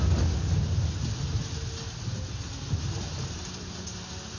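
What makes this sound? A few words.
sound effect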